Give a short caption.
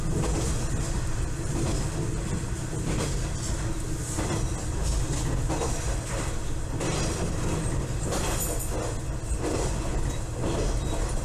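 KiHa 110 series diesel railcar running on jointed track, heard from inside the rear cab: a steady low engine and running rumble, with wheels clicking over rail joints.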